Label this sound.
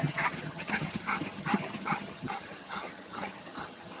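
dog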